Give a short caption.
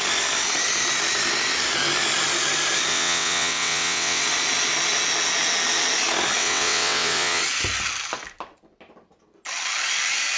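Hychika 18 V one-handed cordless chainsaw with an 8-inch bar cutting through a log, its electric motor whining steadily as the chain chews the wood.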